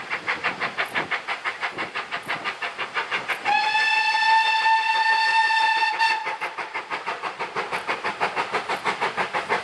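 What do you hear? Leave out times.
GWR Hall class 4-6-0 steam locomotive No. 4953 'Pitchford Hall' working hard uphill, its exhaust beating fast and evenly and growing louder as it approaches.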